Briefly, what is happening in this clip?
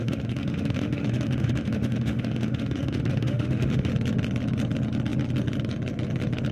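1964 Ford Falcon race car's engine idling steadily.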